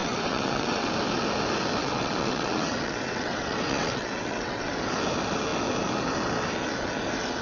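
Handheld gas torch burning with a steady rushing hiss as it heats shotgun barrels to flow soft solder under the rib.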